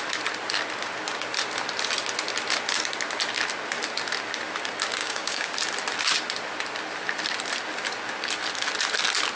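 Clear plastic packaging crinkling and crackling as it is handled and opened, a scatter of irregular sharp crackles, the loudest about six seconds in and again near the end.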